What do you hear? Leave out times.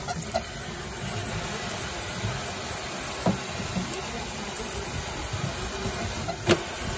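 Tap water spraying steadily into a utility sink and over a singed opossum carcass while its skin is scrubbed with a steel-wool scrubber.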